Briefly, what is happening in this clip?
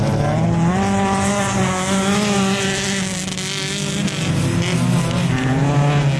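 Autocross race car engines at high revs, their pitch climbing and dropping again and again as the cars accelerate and lift off around the circuit.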